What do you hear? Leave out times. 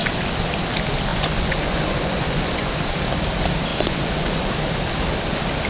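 Steady outdoor noise, dotted with scattered short ticks and chirps.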